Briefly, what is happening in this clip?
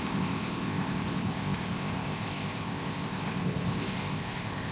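Kubota rice combine harvester's diesel engine running steadily as the machine drives through and cuts standing rice: a constant even hum that holds one pitch throughout.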